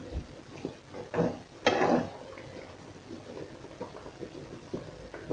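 A metal fork turning pieces of boiled beef in broth in a nonstick frying pan: a few short scrapes and knocks against the pan, the loudest about two seconds in.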